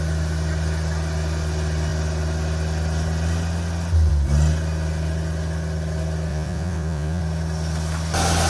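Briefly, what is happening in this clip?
Articulated 4WD dumper tractor's Yunnei 90 hp diesel engine running at a steady pitch as the machine drives.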